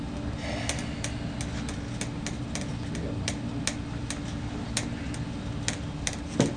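Computer keyboard keys and mouse buttons clicking, sparse and irregular, over a steady low hum. A louder dull knock comes about six and a half seconds in.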